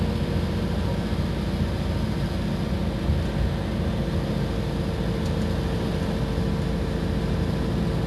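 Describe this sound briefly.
Iveco Crossway bus running steadily: a constant low engine and road drone with a faint steady whine held on one pitch throughout.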